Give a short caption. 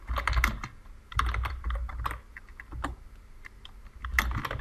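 Typing on a computer keyboard.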